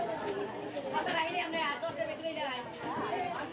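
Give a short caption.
Several people talking over one another at close range, with a few brief knocks among the voices.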